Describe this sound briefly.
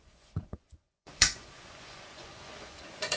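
Handheld microphone handling noise.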